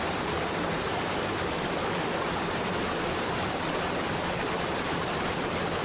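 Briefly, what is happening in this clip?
Waterfall and shallow river rapids rushing steadily: a continuous, even wash of falling and flowing water with no breaks.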